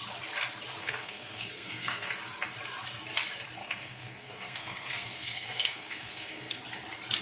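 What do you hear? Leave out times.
Chicken pieces sizzling in hot oil in a wok, a steady frying hiss, with the wooden spatula clicking and scraping against the pan as it stirs. A steady low hum runs underneath.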